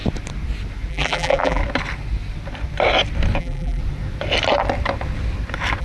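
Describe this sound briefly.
Thin plastic water bottle crackling and crunching in short, irregular bursts as a cat paws and bites at it.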